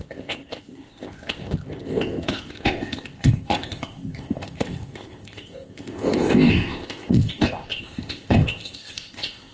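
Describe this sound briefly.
Eating by hand at close range: chewing and mouth noises, with scattered small clicks and knocks of fingers and food against a ceramic bowl and plate.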